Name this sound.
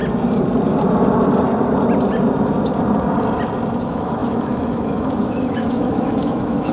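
bird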